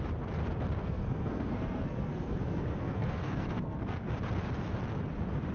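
Wind buffeting a GoPro's microphone on a skier running downhill at about 45–55 km/h: a steady low rumble, with the hiss of skis sliding over packed snow.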